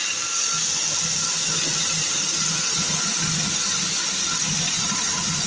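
Electric food processor running at a steady speed, its blade grinding fried boondi into a coarse crumb, with a steady motor whir and hiss.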